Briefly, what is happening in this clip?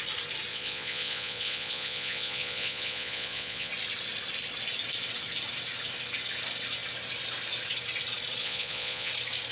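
Steady aquarium aeration: air bubbling from an airstone over a constant hum and a high-pitched whine from the tank's pump.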